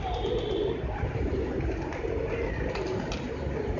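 A large flock of feral rock pigeons cooing together in a steady, overlapping chorus, with a few higher chirps over it.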